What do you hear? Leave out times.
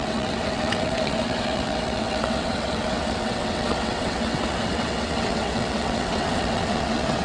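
Chevrolet Tahoe's V8 engine idling steadily.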